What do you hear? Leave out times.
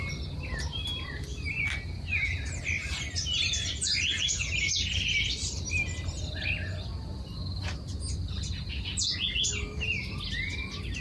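A dawn chorus: many birds chirping and calling at once, short rising and falling chirps overlapping without pause, over a steady low hum.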